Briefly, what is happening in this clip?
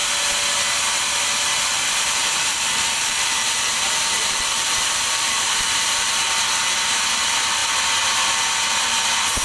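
Sawmill band saw ripping a teak log lengthwise: a steady high hiss of the blade cutting through the wood, with a faint whine underneath.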